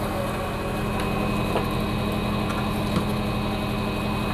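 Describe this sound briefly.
Steady machine hum of a small electric motor or fan running.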